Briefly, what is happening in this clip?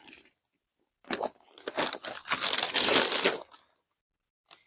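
Plastic compost bag rustling and crinkling as compost is scooped out of it by hand. It comes in four separate bursts.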